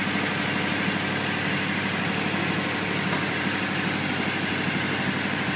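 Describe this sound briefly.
Boat engine running steadily at low speed, an even hum with no change in pitch.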